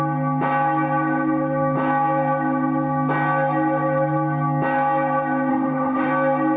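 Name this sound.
church bell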